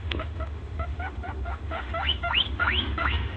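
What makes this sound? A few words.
small animal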